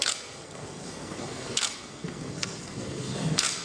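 Ambient sound of a large hall with four short, sharp clicks spread through it, typical of press cameras' shutters firing at an official signing.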